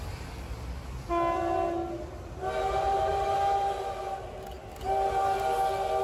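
Approaching locomotive sounding a multi-note chime horn in three blasts: a shorter one, then two longer ones, each several tones held together.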